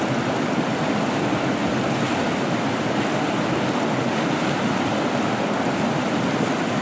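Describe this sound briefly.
Steady rush of a small creek flowing fast over shallow rapids, its water churning white.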